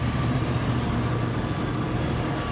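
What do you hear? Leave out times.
Metrolink F40PH diesel locomotive, an EMD 16-cylinder two-stroke engine, running as the train moves off down the track, with a steady rumble of engine and wheels.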